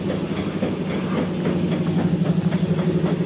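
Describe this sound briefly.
A machine running steadily with a low hum that pulses rapidly, over a constant hiss, with scattered light clicks.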